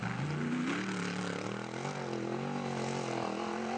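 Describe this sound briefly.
Off-road rally cars' engines running hard on a dirt stage, the pitch repeatedly climbing and dropping with throttle and gear changes.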